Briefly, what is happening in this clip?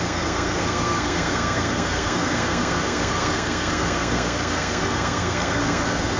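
Rubber-tyred Plane Train people mover running through a tunnel, heard from inside the car: a steady rolling and motor noise with a low hum and a faint, on-and-off whine.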